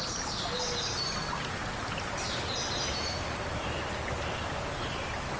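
Creek water running steadily, with a songbird singing two short phrases of high notes, one at the start and one about two seconds in.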